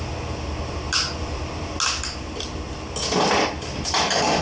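Two sharp clicks, then two bouts of scraping and crunching handling noise, over a steady low hum.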